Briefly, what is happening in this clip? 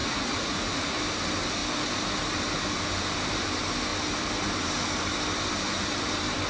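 Budget hot air rework station blowing a steady hiss of hot air onto a tablet's charging connector to melt its solder for desoldering.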